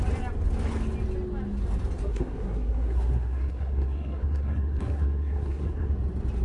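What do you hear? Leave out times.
2002 New Flyer D40LF diesel city bus heard from inside while driving: a deep steady drone with whining tones that slide in pitch as the bus speeds up and slows.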